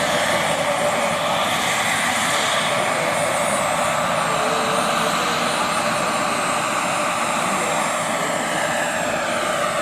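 Giant-scale radio-controlled AgustaWestland AW139 model helicopter flying past, its drive and rotor making a steady whine with several tones over a rushing hiss. Near the end the whine slides down in pitch as the model moves away.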